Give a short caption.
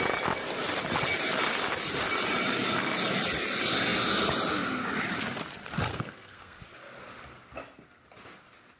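Vacuum running with a loud, steady rush of air, used to pull grinding dust out of the room.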